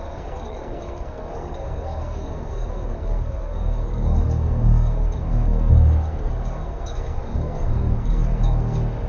Utena, Lithuania, in the tubes
two metallic tubes found. two small omni mics. wind and snow.